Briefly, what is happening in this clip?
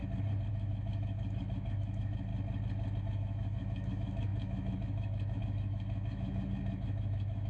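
Oldsmobile 455 V8 idling steadily through Flowmaster mufflers while the power convertible top cycles.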